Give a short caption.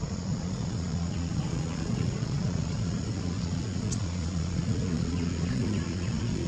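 Forest ambience of insects droning steadily at a high pitch, with a low rumble underneath and a few faint chirps.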